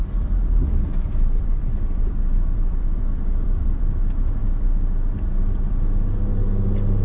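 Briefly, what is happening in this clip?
Car engine and road rumble heard from inside the cabin while driving. The engine hum holds steady for a stretch.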